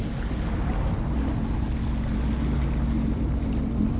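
Jet ski engine running at a steady cruising speed, an even drone with the hiss of water and air over it.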